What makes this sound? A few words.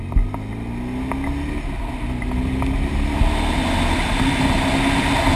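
motorcycle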